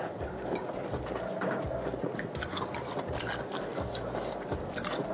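Close-up eating sounds: slurping and chewing rice noodles in spicy broth, a quick irregular run of wet clicks and smacks.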